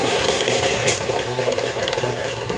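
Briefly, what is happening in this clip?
Two Beyblade Burst spinning tops in a clear plastic stadium just after launch.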